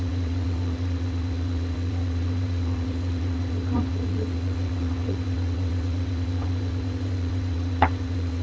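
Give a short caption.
Steady low electrical hum with a faint higher tone above it, broken only by a few faint clicks.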